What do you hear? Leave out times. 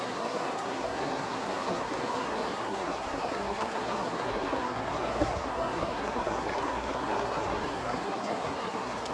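River water rushing steadily over stones.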